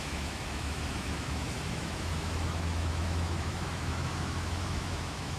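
Low steady rumble of the approaching train's Alsthom diesel locomotive with a Caterpillar engine, heard at a distance under a steady rushing noise, the rumble a little stronger about halfway through.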